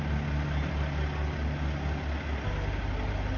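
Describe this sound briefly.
Diesel semi truck engine idling steadily.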